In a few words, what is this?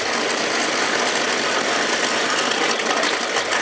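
aircraft engine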